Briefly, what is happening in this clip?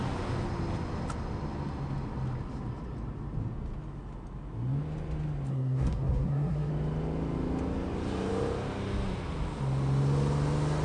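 Car engine heard from inside the cabin, its revs climbing in pitch several times and dropping back between climbs as the car speeds up and slows again. These are the repeated speed-up-and-brake runs of bedding in new brake pads.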